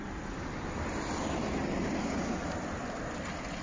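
Road traffic: a vehicle passing on the road, its sound swelling to a peak about two seconds in and then fading, with wind buffeting the microphone.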